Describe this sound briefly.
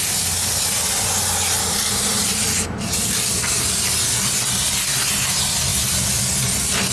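Aerosol spray can hissing in a long spray.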